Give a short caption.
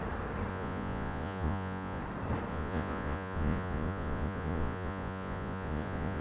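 Moving LHB passenger coach: a steady rumble and rush of the train running along the track, heard from outside the side of the coach.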